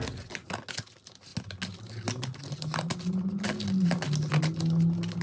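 An oracle card deck being shuffled by hand: a run of quick papery flicks and clicks of card stock. A faint steady low hum joins about halfway through.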